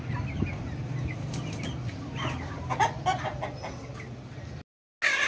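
A flock of young Light Sussex chickens clucking and calling, many short overlapping calls with a louder cluster about three seconds in. The sound cuts to silence for a moment near the end, then a loud call follows.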